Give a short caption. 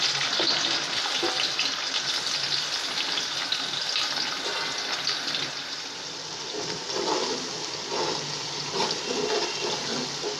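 Sliced onions sizzling in hot oil in a large metal pot, a steady hiss that is loudest as they go in and eases off.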